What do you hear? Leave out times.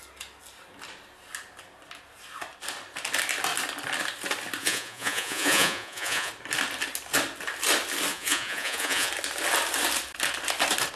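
A self-adhesive vinyl tile sticker being peeled off a wall and bunched up in the hand, crinkling and crackling irregularly.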